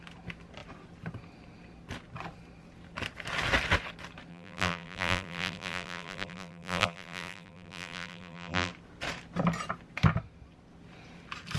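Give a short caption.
Packaging crinkling and rustling as it is handled, coming in bursts, with scattered knocks and clatter of kitchen items being moved about.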